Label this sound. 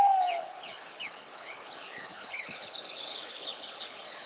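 owl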